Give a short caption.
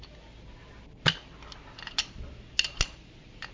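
A steel combination wrench clinking on the terminal nut and solenoid housing of a starter motor as the nut is loosened.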